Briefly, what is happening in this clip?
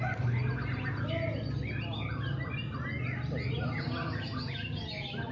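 Several caged contest songbirds singing at once: a dense, unbroken tangle of whistles, chirps and trills.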